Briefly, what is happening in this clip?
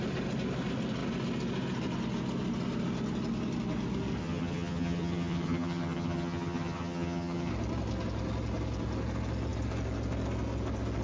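Dirt late model race cars' V8 engines at racing speed as several cars pass one after another, the pitch rising and falling with each pass.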